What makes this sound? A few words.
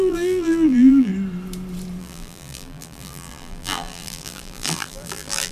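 singing voice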